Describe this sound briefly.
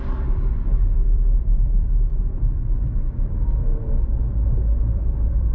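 Steady road noise of a car on the move: a continuous low rumble of tyres and engine with a faint steady hum.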